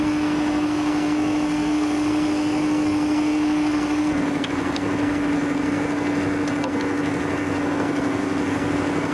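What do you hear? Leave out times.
Small boat's motor running steadily with a strong, even hum.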